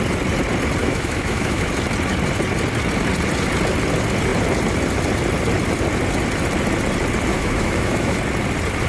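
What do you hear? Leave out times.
Seven-cylinder Continental W-670 radial engine of a Waco UPF-7 biplane running at low power on the ground, heard from the open cockpit with the propeller turning.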